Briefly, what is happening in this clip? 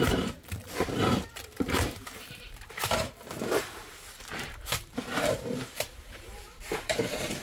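Goats bleating among irregular knocks and rustling.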